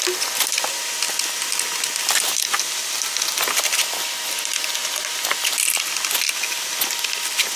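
Irregular light clicks, taps and wooden knocks from handling the coat rack's wooden door front and adjusting its hinges with a hand tool.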